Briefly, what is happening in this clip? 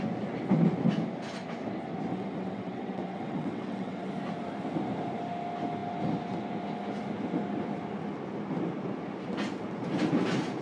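Running sound inside a JR Kyushu 303 series electric train's motor car between stations: a steady rumble of wheels on rail, with sharp clicks as the wheels pass over rail joints.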